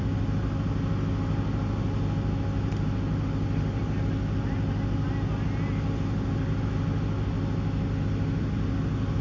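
A steady engine-like drone holding one fixed pitch, unchanging in level throughout.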